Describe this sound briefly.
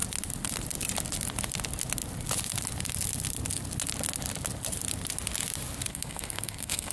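Wood campfire burning, crackling with irregular sharp pops and snaps over a low steady hum.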